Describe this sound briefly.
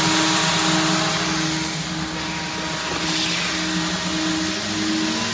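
Automatic car wash air-dryer blowers running: a loud, steady rush of air over a motor hum.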